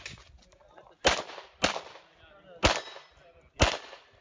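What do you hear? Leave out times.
Gunshots from a 3-gun competitor's firearms during a timed stage: quick strings of two to five shots separated by short pauses.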